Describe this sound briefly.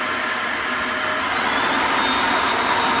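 Cordless stick vacuum with a brushless motor running steadily: an airy rush with a high whine.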